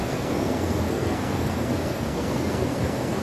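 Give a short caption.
Stream water rushing steadily over small rocky cascades into a pool, a constant full rushing sound without breaks.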